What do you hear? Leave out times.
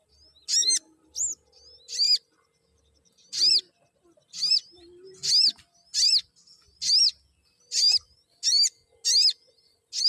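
Male olive-backed sunbird singing.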